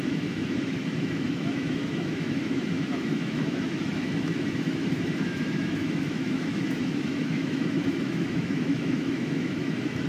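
Steady cabin noise inside an Airbus A330-300 airliner in flight on its descent: an even low rush of airflow and the twin jet engines, with no changes.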